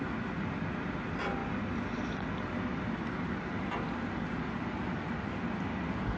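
Steady low rushing kitchen background noise, with a few faint light taps as a silicone spatula spoons coconut-milk sauce over salmon simmering in a nonstick pan.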